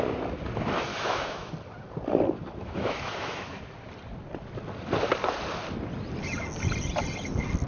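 Choppy lake water slapping against a fibreglass bass boat's hull in irregular surges, with wind buffeting the microphone. Near the end, cloth rubs close against the microphone.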